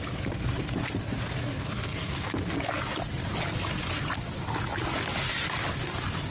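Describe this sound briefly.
Hands sloshing and squeezing wet, gritty sand-cement mud in a plastic tub of water, with irregular squelches, splashes and gritty crackles.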